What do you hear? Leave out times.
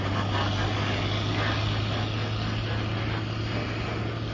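Dezzi H140T haulage tractor's diesel engine pulling three loaded cane trailers past at work.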